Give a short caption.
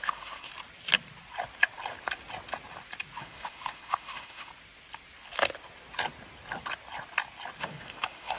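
Giant panda chewing pumpkin close up: an irregular run of chewing and smacking clicks.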